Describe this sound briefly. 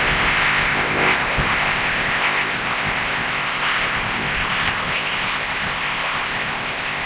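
Heavy rain pouring down on a street: a loud, steady hiss.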